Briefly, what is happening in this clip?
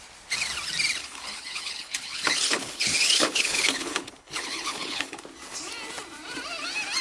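Whine of an RC crawler's electric motor and gears, rising and falling in pitch as the throttle is worked.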